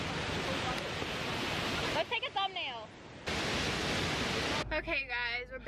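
Steady rushing of a waterfall close by, a loud even noise with a voice breaking in briefly in the middle. It cuts off suddenly near the end.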